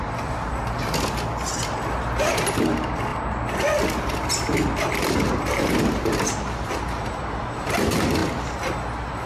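Scale RC rock crawler truck clunking and knocking over rocks as it crawls: a string of short knocks, the heaviest one near the end, over a steady low hum.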